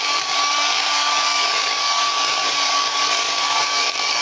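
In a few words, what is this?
hand mixer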